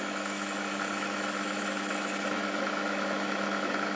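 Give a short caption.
Small metal lathe running at 1000 RPM with a steady motor-and-gear hum and whine while the tool faces off a one-inch slug of home-cast aluminium.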